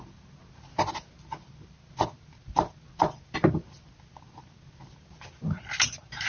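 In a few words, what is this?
kitchen knife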